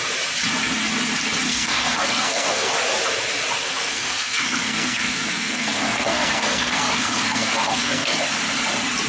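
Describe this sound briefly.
Tap running steadily into a bathtub, with water poured from a plastic tub splashing over a small dog's back several times.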